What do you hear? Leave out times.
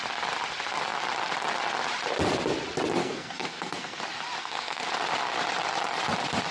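Aerial fireworks bursting one after another: sharp bangs at uneven intervals over long spells of dense crackling from the white crackle shells.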